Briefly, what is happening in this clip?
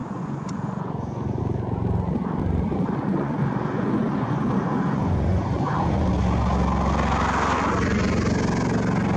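Bell Boeing V-22 Osprey tiltrotor hovering in helicopter mode: its two proprotors and twin turboshaft engines make a loud, steady rumble.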